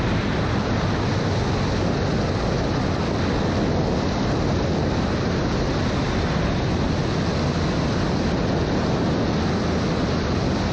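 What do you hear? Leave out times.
Single-engine propeller plane's engine and rushing wind on a wing-mounted camera, as the plane lands and rolls out on a grass strip.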